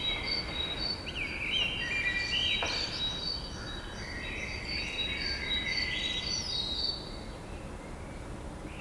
Rue Verte, Schaerbeek, Belgique - Silent City : sunrise
From a window 2nd floor. Zoom H6. Early in the morning when the sun came up. 4th weeks of lockdown.